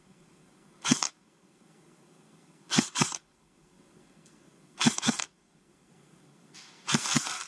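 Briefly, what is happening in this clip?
King Arms Black Rain Ordnance M4-style airsoft electric gun (AEG) firing single shots of 0.20 g BBs downrange.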